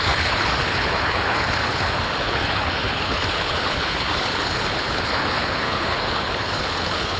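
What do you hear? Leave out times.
An RS-25 liquid-hydrogen and liquid-oxygen rocket engine firing steadily in a static test: a continuous, even rush of noise with a low rumble underneath, holding the same level throughout.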